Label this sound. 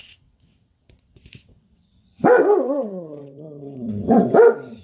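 dog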